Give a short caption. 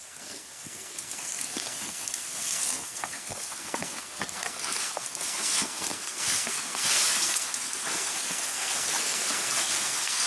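Scrub and long grass brushing and crackling against a man's body and clothes as he pushes through dense bush, with many small snaps.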